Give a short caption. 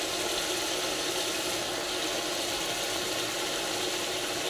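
Steady, even hiss of food cooking in an aluminium kazan on a lit gas stove, the onions and ribs frying gently under the layers.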